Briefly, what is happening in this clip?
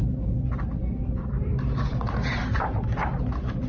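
Pages of a paperback picture book being turned and handled.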